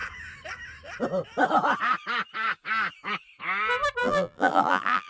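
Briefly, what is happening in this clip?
Laughter.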